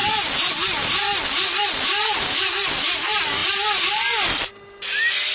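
Electric angle grinder with a sanding disc sanding a wooden door panel, the motor's pitch dipping and recovering about twice a second as the disc is pressed into the wood and eased off. The sound cuts out for a moment just before 5 seconds, then the motor holds a steady pitch briefly before the dipping starts again.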